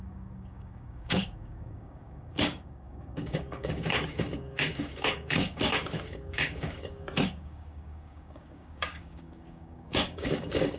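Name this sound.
sewing machine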